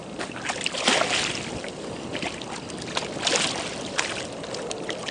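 Hooked catfish thrashing and splashing at the water's surface close to the bank, in irregular bursts, loudest about a second in and again about three and a half seconds in.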